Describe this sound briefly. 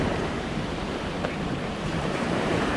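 Small ocean waves washing up the sand, with wind buffeting the microphone.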